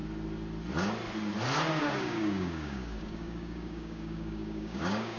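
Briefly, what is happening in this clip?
Exhaust of a 2016 Nissan Rogue's 2.5-litre four-cylinder idling and blipped in several quick revs, each rising and falling straight back to idle.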